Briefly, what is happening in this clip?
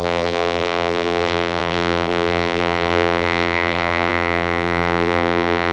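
Boeing 777-300ER's GE90-115B jet engines: a loud, steady roar as the airliner lands and rolls out, with an engine whine that glides slowly down in pitch.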